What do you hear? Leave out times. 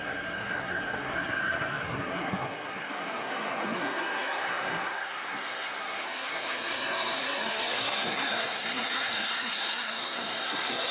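Twin turbofan engines of a Boeing 757-300 landing: a steady jet whine on the approach.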